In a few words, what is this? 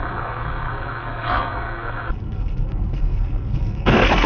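car crash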